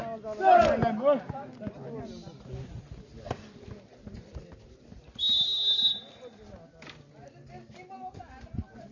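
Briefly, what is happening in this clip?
Volleyball rally with players shouting and several sharp smacks of the ball being hit.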